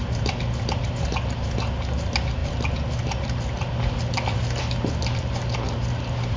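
Cane Corso licking and eating a calcium supplement from a small cup held to her mouth: an irregular run of small clicks and smacks, over a steady low hum.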